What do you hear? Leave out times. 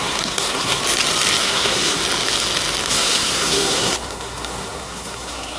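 Chicken wings sizzling on a wire grill over a charcoal fire, with scattered crackles and pops.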